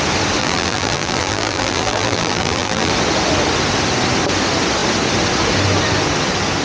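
Waterfall: falling water rushing in a loud, steady, even hiss with no breaks.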